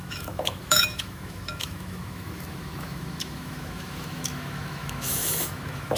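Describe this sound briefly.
Baby macaque eating at a table: a few sharp clicks and small crunches from biting and handling its food, over a steady low hum.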